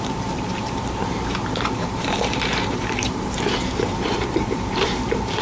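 Close-up eating sounds of a person biting into a fried chicken sandwich and chewing, with many small faint crunches from the crispy breaded coating.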